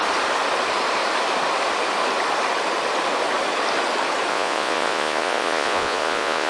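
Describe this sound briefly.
Steady rushing of a shallow, rocky river's flowing water.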